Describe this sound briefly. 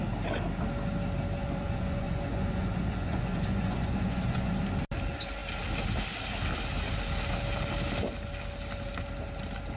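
Large Volvo hydraulic excavator's diesel engine running steadily under load, with a steady thin whine above the drone.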